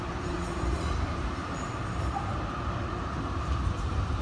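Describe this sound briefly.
Melbourne electric trams rolling past close by.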